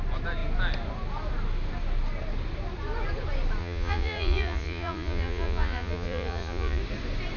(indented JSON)
{
  "title": "West fangbang Road, Shanghai - walking in the Street",
  "date": "2013-12-03 13:43:00",
  "description": "Fair, The crowd gathered on the street, Voice chat, Traffic Sound, Binaural recording, Zoom H6+ Soundman OKM II",
  "latitude": "31.22",
  "longitude": "121.48",
  "altitude": "10",
  "timezone": "Asia/Shanghai"
}